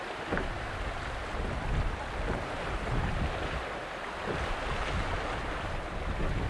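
Wind gusting on the microphone, uneven low rumbles over a steady outdoor hiss, with a faint click about half a second in.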